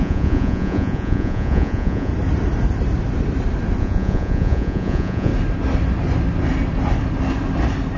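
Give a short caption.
Cars of a mixed freight train (autoracks, refrigerated boxcars, covered hoppers) rolling past on steel wheels: a steady rumble of wheels on rail.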